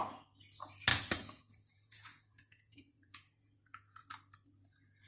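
An egg being cracked into a plastic bowl: two sharp knocks against the rim, the second about a second in, then light clicks and taps as the shell is pulled apart. A faint steady low hum runs underneath.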